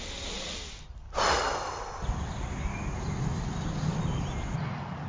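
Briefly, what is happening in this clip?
Wind rumbling and hissing on the microphone in an open field.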